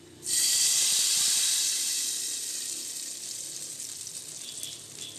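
Hot-oil tempering (phoron) of dried red chilli and whole spices sizzling loudly. It starts suddenly about half a second in and slowly dies away.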